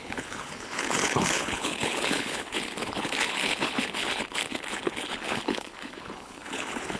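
Close rustling and crinkling with many small crackles, louder from about half a second in and easing near the end.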